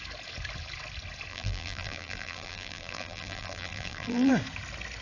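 Steady trickle of water in a garden pond, with low rumbles underneath. A short voiced sound near the end is the loudest moment.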